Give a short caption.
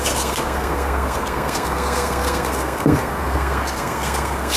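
Flexcut scorp cutting a groove inside the bottom of a green conifer-wood pot: faint, short scraping cuts in the wood.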